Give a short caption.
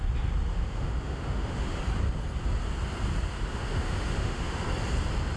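Heavy diesel dump trucks running with a steady low engine rumble, with wind on the microphone.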